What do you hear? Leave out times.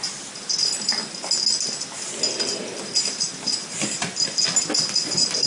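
Pug puppy barking in runs of short, high-pitched yaps with brief pauses, objecting to a heart-shaped bowl it is wary of.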